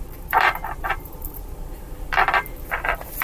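Short taps and scrapes of tarot cards and small objects being handled on a tabletop, about six in all, the loudest about half a second in.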